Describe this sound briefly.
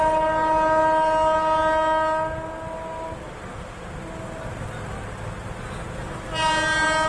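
An approaching train's horn sounds two long steady blasts.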